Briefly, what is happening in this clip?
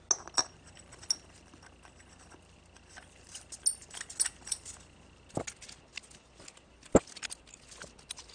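Handling noise from a small Onan generator carburetor in gloved hands: light metallic clicks and clinks as it is turned over and its parts move.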